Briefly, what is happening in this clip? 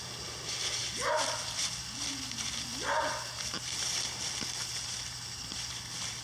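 A hand digging tool scraping and ticking through loose soil.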